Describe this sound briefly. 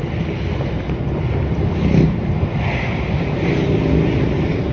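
Steady low rumble of a vehicle driving along a road, engine and tyre noise, with wind noise on the microphone.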